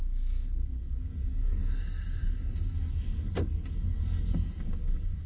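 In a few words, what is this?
rumble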